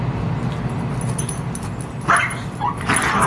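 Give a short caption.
Dogs play-fighting.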